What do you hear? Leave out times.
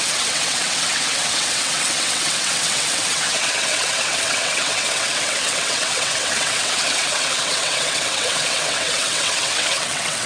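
Steady rushing of a flowing forest stream, with a few abrupt small shifts in level.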